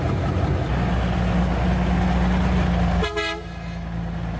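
A heavy truck's diesel engine running, growing louder about a second in, with one short horn toot about three seconds in.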